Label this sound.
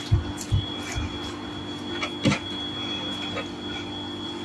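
dough handling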